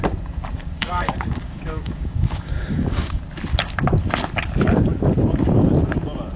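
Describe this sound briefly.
A stuck car's engine revving hard while its wheels spin in loose sand and gravel.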